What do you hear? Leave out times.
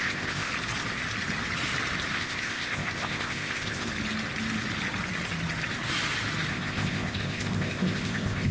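Steady rushing of running water.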